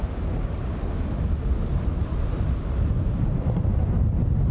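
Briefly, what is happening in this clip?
Strong wind buffeting the microphone over breaking surf in a rough inlet.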